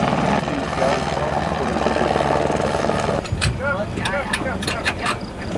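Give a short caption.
Helicopter flying overhead.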